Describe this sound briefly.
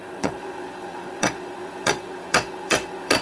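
Small magnetic hammer tapping the ejector pin into a Vz.50 pistol's steel slide.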